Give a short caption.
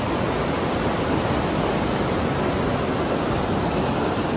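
Steady rushing water, full and even, with no rhythm or distinct events; it starts suddenly.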